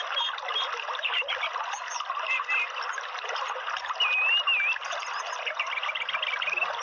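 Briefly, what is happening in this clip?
Orange-headed thrush singing in short whistled phrases of quick rising and falling notes, over a steady rush of running water.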